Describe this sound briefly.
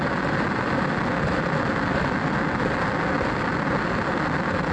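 Steady running noise of an RC car's motor and drivetrain as it drives, unbroken throughout with a faint held whine.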